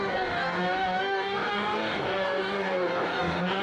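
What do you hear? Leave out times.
Rally car engine running hard at high, fairly steady revs, heard from inside the cockpit.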